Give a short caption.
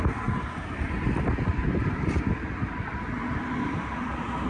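City street sound: traffic going by, with wind buffeting the microphone and a few sharp clicks.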